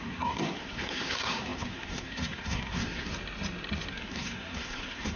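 Small scissors snipping through spun, packed deer hair, trimming a fly body: a run of quick crisp snips, about three a second.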